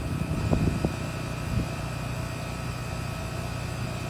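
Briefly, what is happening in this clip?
Outdoor central air-conditioner condenser unit running: a steady hum from its compressor and condenser fan, with a faint steady high whine.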